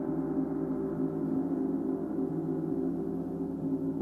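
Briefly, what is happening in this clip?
Ambient drone of sustained, layered ringing tones, steady and loud, whose blend of pitches shifts several times.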